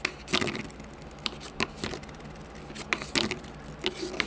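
A swollen Samsung phone battery rocked and pressed on a tabletop, giving about ten irregular light clicks and taps. The bulging battery wobbles instead of lying flat.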